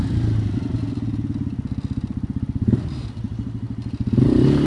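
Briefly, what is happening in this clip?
A quad (ATV) engine running as the quad rides along a dirt trail, its pitch rising and falling with the throttle.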